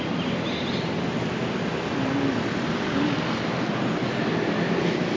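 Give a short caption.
Steady rushing noise of street traffic, with faint voices now and then.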